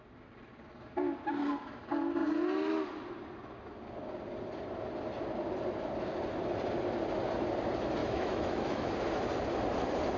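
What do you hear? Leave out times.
Southern Pacific 4449 steam locomotive sounding its whistle in two short blasts and a longer third.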